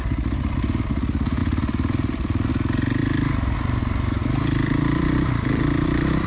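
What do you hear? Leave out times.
Enduro motorcycle engine running at low to moderate revs, its pitch rising and falling a little now and then.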